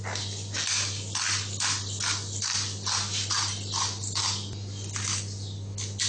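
Hand pepper mill twisted in short grinding strokes, about two a second, cracking peppercorns, with a short pause and a last couple of strokes near the end.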